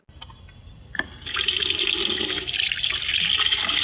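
A single click, then about one and a half seconds in water starts running from a plastic water jug's tap into a stainless steel sink basin as a steady splashing stream.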